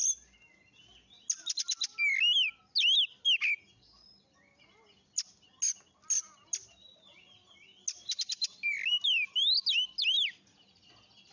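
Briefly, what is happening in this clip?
Oriental magpie-robin singing in loud bursts: fast rattling trills mixed with sweeping whistled notes, phrase after phrase with short pauses between.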